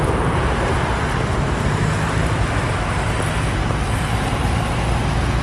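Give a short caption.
Road traffic running steadily.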